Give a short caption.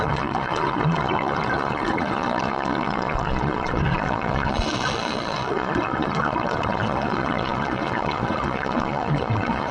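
Scuba diver breathing through a regulator underwater.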